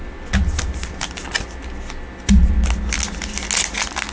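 Trading card pack wrapper being handled and crinkled, with scattered light clicks, two dull bumps, and a louder burst of crinkling near the end as the pack is torn open.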